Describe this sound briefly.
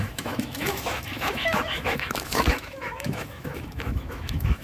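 Two dogs, a black Labrador and a Samoyed, playing.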